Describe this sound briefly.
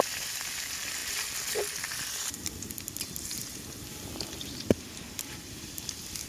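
Diced bacon sizzling as it fries in a cast iron skillet, with a few clicks and knocks of a wooden spatula against the pan.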